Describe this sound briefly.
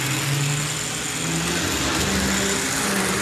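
Model Via Rail F-unit locomotive running on its track, the electric motor humming with a faint hiss.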